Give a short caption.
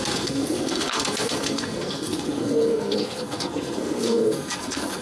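Fancy pigeons cooing, several low coos overlapping throughout.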